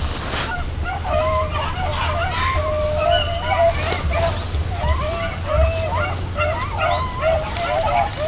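A pack of beagles baying and bawling, several voices overlapping without a break: the hounds are on a rabbit's scent and running the track.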